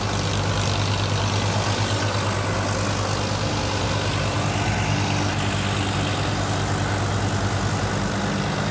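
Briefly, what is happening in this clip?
Farmtrac 45 and Eicher 485 tractors' diesel engines running hard together, pulling a trolley loaded with soil.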